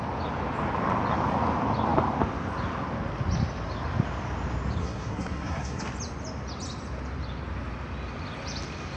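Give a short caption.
Outdoor street ambience.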